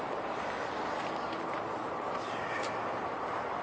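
Steady outdoor city background noise, with a few faint, irregularly spaced taps.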